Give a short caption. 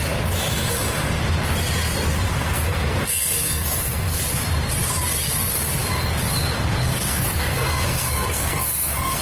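Freight train of steel coal gondolas rolling past at close range, a steady rumble of wheels on rail.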